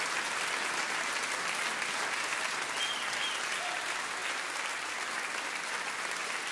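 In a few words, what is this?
applause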